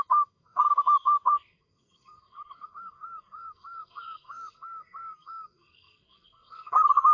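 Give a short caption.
Zebra dove cooing.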